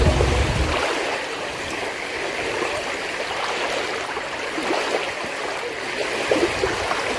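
Small waves lapping and washing against a stony river shore, a steady splashing hiss of water. A low rumble comes in near the end.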